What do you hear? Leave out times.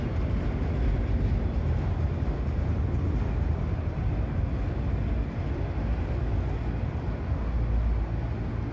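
Freight train of enclosed autorack cars rolling past, a steady low rumble of steel wheels on rail.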